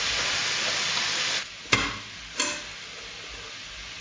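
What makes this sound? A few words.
frying pan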